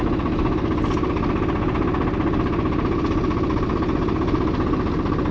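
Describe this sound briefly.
Swaraj 744 XT tractor's diesel engine idling steadily, with a few light sharp clicks scattered over it.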